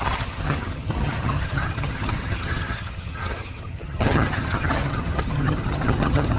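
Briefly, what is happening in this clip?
Mountain bike descending a wet dirt trail, heard from a helmet camera: wind buffeting the microphone as a steady low rumble, with tyre noise and the chatter and rattle of the bike over the rough ground.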